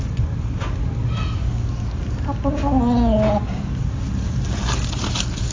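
Domestic rooster clucking: one drawn-out call falling in pitch about two and a half seconds in, then a short run of clucks near the end, over a steady low rumble.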